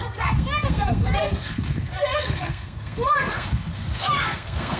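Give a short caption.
Children's high-pitched shouts and squeals while they bounce on a trampoline, with low thuds from the trampoline mat.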